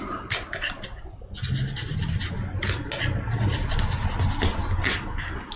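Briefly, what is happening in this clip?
Thin prying tool scraping and clicking under a glued laptop battery cell as it is pried up from the aluminium case: scratchy scraping with scattered sharp clicks, over low rumbling handling noise.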